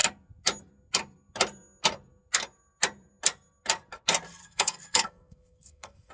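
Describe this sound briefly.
Hammer striking steel on a car's front suspension at the lower control arm.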